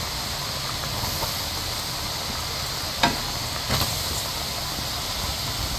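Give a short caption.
Batter-coated potato fries deep-frying in hot ghee: a steady sizzle and hiss of bubbling fat, with a few sharp clicks.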